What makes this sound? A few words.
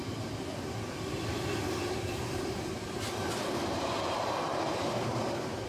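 freight train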